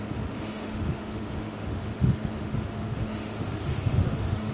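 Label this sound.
child voice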